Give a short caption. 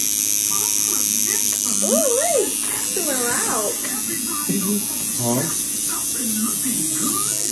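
Electric tattoo machine buzzing steadily as the needle works lettering into the skin of a forearm.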